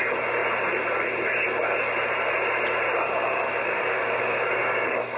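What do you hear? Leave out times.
Amateur radio transceiver on 6 m single sideband giving out a steady hiss of band noise, with the garbled, hard-to-follow voice of the distant station under it, its signal smeared by aurora propagation.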